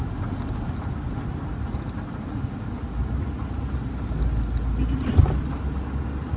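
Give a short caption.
Steady low rumble of engine and road noise inside a Ford F-350 pickup's cab.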